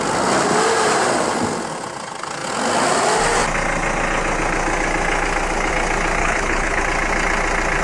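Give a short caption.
Vehicle engine sound, revving up and down a few times.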